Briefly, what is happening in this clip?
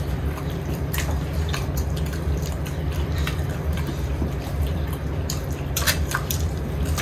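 Meal-time eating sounds: scattered clicks and taps of tableware and chewing, over a steady low hum.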